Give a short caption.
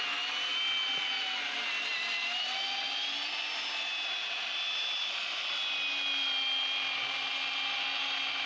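Corded electric chainsaw cross-cutting a log, its motor and chain running at a steady whine.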